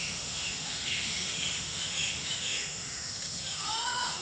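Birds calling: a string of short chirps that arch up and down in pitch, one louder pair near the end, over a steady low rumble of background noise.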